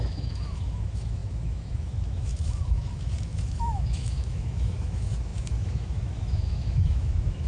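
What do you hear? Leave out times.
Outdoor ambience with a steady low rumble and scattered short, high bird chirps.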